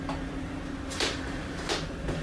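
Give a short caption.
Steady low hum inside an elevator cab.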